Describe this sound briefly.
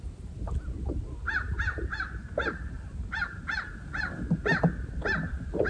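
Geese honking.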